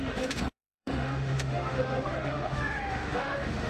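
Voices talking in a room, with the audio cutting out completely for about a third of a second near the start, then a low steady hum under the voices for a couple of seconds.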